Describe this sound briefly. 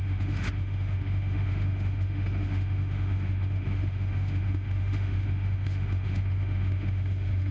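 MTD snowblower's 5 hp single-cylinder engine running steadily while clearing snow.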